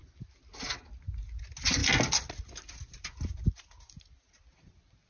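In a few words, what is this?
handling noise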